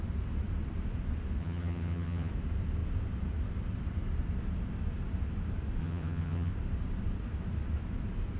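Steady flight-deck noise of a Boeing 777 freighter on the ground before takeoff: a low rumble under an even hiss of air, with no distinct events.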